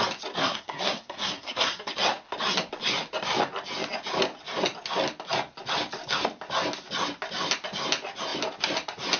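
Hand plane shaving down a wooden ash hurley in quick repeated scraping strokes, about two or three a second.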